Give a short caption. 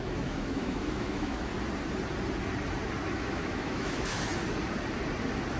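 Times Square Shuttle subway train (R62A cars) pulling into the station and rolling along the platform to a stop: a steady rumble of wheels on rails.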